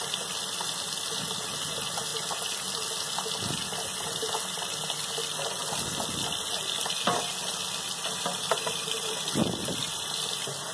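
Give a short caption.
Kitchen faucet running a steady stream into a stainless steel sink, with irregular thuds and splashes as a small bluegill is rinsed and handled under the water.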